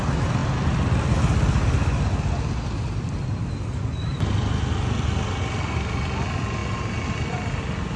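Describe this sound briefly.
Roadside street ambience: a steady low rumble of traffic.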